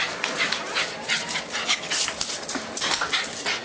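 Jack Russell Terrier panting excitedly in quick, irregular breathy puffs, two to four a second.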